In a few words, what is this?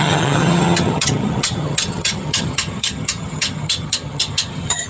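wrench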